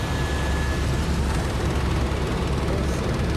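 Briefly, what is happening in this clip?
Helicopter cabin noise in flight: a loud, steady low drone from the rotor and engine, with a thin steady high whine over it.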